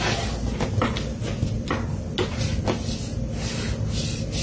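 Bone folder drawn along the fold of a cardstock card base to burnish it: faint repeated scraping strokes with a few light ticks.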